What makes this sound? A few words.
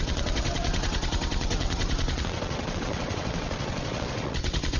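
gunfire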